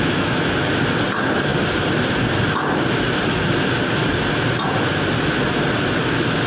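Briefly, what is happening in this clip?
Squash rally.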